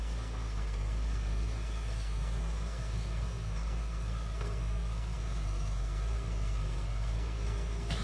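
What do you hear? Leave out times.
Doosan DX140W wheeled excavator's diesel engine running steadily while it works.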